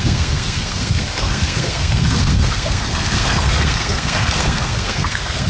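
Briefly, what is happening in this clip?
Wind buffeting the microphone: a low rumble that rises and falls in gusts.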